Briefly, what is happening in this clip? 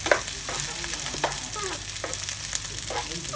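Cooked rice frying and sizzling in a pan, stirred and tossed with chopsticks and a spatula that scrape and click against the pan again and again. A few short high squeaky calls come through in between.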